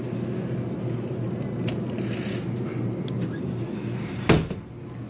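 Steady low electrical hum of a convenience store's refrigerated drinks cooler, with one loud knock against it about four seconds in.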